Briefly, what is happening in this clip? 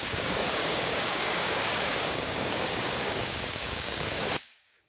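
Compressed air from an air compressor's nozzle blasting at a fidget spinner.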